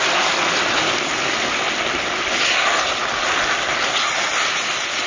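Seer fish curry, fish pieces with tomato, onion and spice powders, sizzling in hot oil in a large wok, a steady hiss, while a spatula stirs through it.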